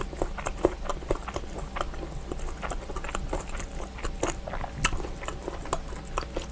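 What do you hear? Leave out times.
Close-miked chewing of a mouthful of fried chicken, with many small crunches and sharp mouth clicks.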